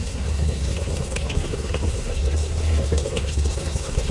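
Beer poured from a can in a steady stream into a pot of stewing beef, the liquid splashing and trickling onto the meat.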